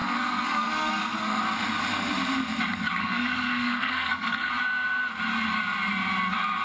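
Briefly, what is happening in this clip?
Rallycross race car engine heard onboard at racing speed.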